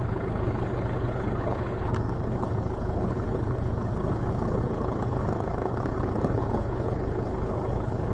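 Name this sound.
engine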